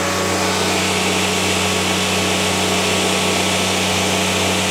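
Car engine idling steadily with apple juice in the crankcase in place of engine oil, running smoother than at start-up. A hiss over the idle grows louder about one and a half seconds in.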